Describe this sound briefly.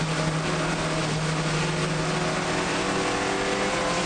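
Alfa Romeo 1750 GTV's twin-cam four-cylinder engine running hard under racing load, heard from inside the cabin.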